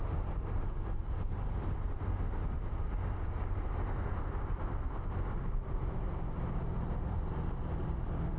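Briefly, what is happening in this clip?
Riding noise from a Honda CB 150F motorcycle cruising in traffic: a steady engine and wind rush with road noise, strongest in a low rumble.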